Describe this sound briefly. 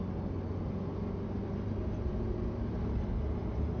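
A car engine droning steadily, heard from inside the cabin while driving.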